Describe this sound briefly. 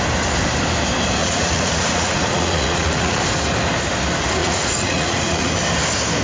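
Freight train of flatcars loaded with highway trailers rolling past: steel wheels running on rail in a steady, loud rumble.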